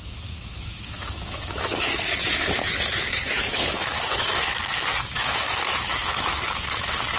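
Crinkling and crackling of a plastic instant-ramen noodle packet being handled and opened, with campfire crackle underneath.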